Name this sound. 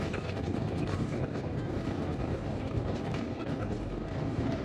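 bulldozer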